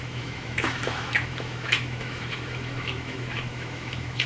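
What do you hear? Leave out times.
Close-miked chewing of a mouthful of Cajun boneless chicken wing with dressing: wet, squishy mouth sounds and scattered small clicks and smacks, over a steady low hum.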